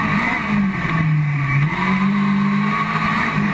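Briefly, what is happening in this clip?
Onboard sound of a car cross buggy's motorcycle engine at racing speed on a dirt track, its pitch rising and falling again and again as it accelerates, changes gear and slows for corners.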